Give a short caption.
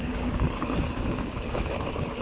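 Wind buffeting the microphone over the rumble and rattle of a Pivot Trail 429 mountain bike rolling over rocky dirt singletrack, with scattered clicks and knocks from stones under the tyres.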